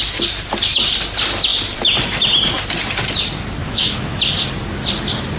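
Small birds chirping: a string of short, high cheeps, about two a second.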